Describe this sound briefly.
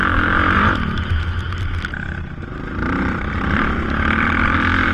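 Single-cylinder four-stroke dirt bike engine running under throttle on a trail ride, its revs rising and falling as the rider pulls on and eases off several times.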